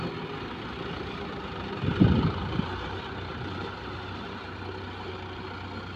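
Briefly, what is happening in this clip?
Diesel engines of a JCB backhoe loader and a farm tractor running steadily, with a few heavy thumps as the loader bucket handles soil.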